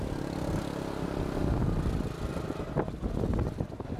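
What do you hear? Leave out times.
Street traffic and vehicle engine noise heard from a vehicle moving through a city street: a steady, dense rumble.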